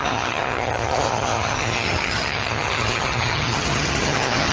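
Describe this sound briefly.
EA-18G Growler jets, each with twin GE F414 turbofans, flying touch-and-go landings.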